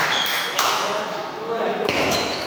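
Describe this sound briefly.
Table tennis balls clicking irregularly off tables and bats, over the chatter of people in a large hall.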